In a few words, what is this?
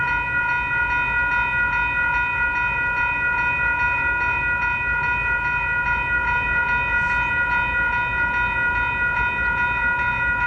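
freight train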